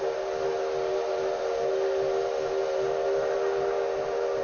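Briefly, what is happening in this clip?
Steam locomotive's chime whistle sounding several pitches at once.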